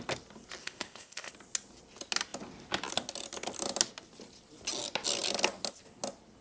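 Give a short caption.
Plastic clicking, tapping and scraping as an LED lighted radiator grill panel is worked by hand into the plastic fairing grill of a Honda Gold Wing.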